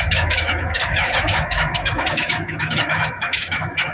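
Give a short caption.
A flock of small birds perched on power lines giving faint, rapid chips and clicks, a dense overlapping chatter over a low hum.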